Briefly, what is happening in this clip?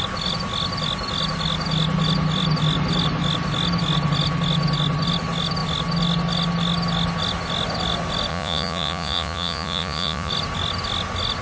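Outdoor night ambience of insects chirping in an even, rapid pulse, over a steady whirring tone.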